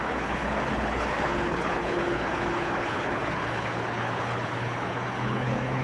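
Steady road traffic noise, with a vehicle engine's hum rising in pitch through the second half.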